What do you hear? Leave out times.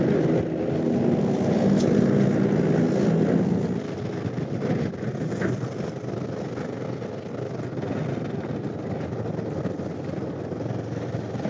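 Fishing boat's engine running, with wind and sea noise on deck in rough, swelling water.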